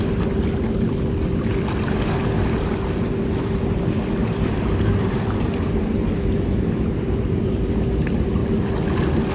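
Steady low drone with a constant hum, the sound of ship engines or generators running across the harbour, over a rumble of wind noise on the microphone.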